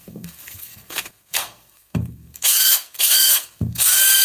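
A Bosch 18V cordless impact driver's motor runs unloaded in three short trigger pulls, each spinning up quickly to a steady whine and stopping, powered by the repaired NiMH battery pack. Before the runs come light handling clicks and a thump as the pack is fitted.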